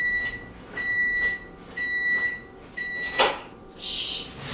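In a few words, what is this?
oven timer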